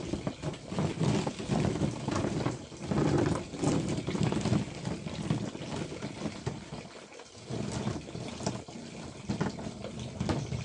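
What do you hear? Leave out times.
Water splashing and pouring, mixed with uneven knocks and handling sounds.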